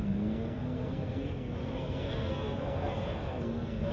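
An off-road vehicle engine running at a fairly steady pitch that wavers slightly up and down, over a hiss of open-air noise.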